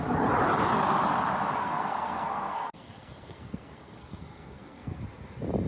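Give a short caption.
Wind rushing over the camera's microphone while riding a touring bicycle along a highway, rising and falling in a series of gusts.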